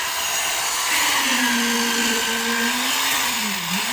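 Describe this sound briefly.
Electric concrete needle vibrator running in freshly poured concrete, a steady motor whine with a high hiss.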